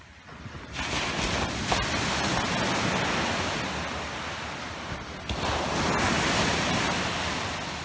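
Small sea waves breaking and washing up a sandy beach: a surge of surf rises about half a second in, eases off, and a second surge comes in about two-thirds of the way through, then fades.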